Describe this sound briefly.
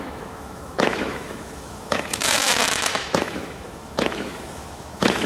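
Consumer fireworks firing into the night sky: a run of sharp bangs and cracks.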